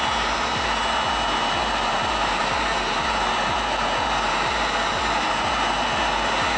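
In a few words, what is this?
heat gun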